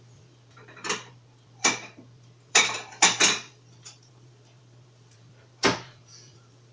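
Kitchen clatter: about six sharp knocks and clinks of dishes being handled, the loudest a quick cluster of three, over a faint steady low hum.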